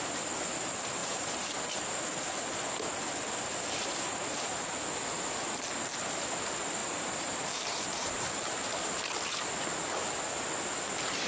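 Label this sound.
waterfall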